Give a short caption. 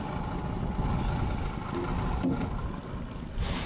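Boat motor running with a steady low rumble.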